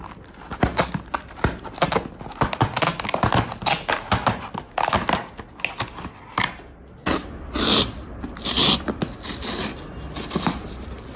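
Perforated tear strip of a corrugated cardboard shipping box being ripped open by hand, a quick run of sharp crackling snaps as the perforations give. Near the end come a few longer cardboard rustles and scrapes as the box is opened.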